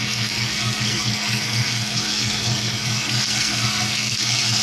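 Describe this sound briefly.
Deer burger patties sizzling in hot butter in a skillet.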